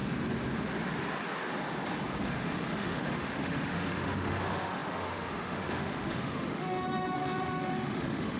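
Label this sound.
passenger train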